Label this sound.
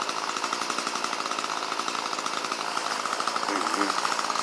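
small engine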